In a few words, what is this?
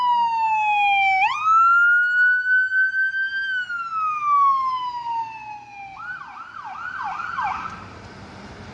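ambulance siren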